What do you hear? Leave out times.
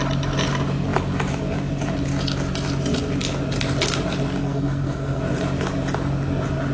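Rabbits biting and chewing a fresh red chili pepper.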